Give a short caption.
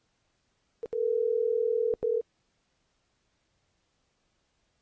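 Telephone line tone from the computer call.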